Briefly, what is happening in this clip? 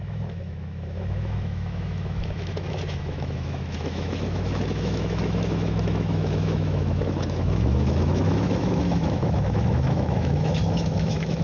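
2019 Mercedes-AMG G63's twin-turbo V8 engine pulling hard up a loose rocky slope, its pitch rising and falling with the throttle, over a heavy crunch and spray of gravel under the tyres.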